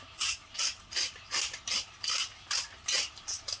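Hand-twisted pepper mill grinding black pepper: a regular run of short gritty crunches, about two or three a second, stopping just before the end.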